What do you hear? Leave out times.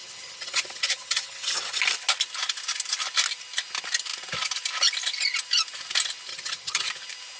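Thin paintbrush scraping and dabbing oil paint onto a stretched canvas.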